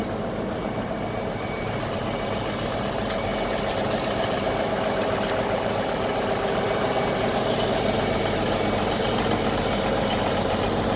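1981 Versatile 895 tractor's big diesel engine idling steadily, growing a little louder near the end.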